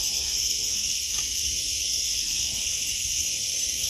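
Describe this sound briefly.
A steady high-pitched hiss that does not change, with a faint low rumble underneath.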